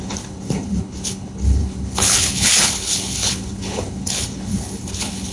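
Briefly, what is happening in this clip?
Hand mixing crumbly tapioca-and-flour dough in a plastic bowl: soft rustling and scraping strokes.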